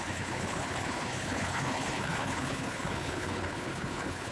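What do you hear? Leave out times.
Railway track maintenance machine running and moving slowly past along the track: a dense, steady mechanical noise over a low engine hum.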